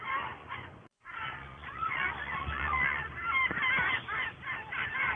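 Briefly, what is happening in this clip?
Many birds calling at once, a dense stream of short calls over a faint low hum.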